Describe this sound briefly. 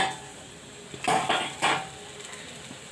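A steel lid being lifted off a frying pan and set down: about four metallic clanks and clinks.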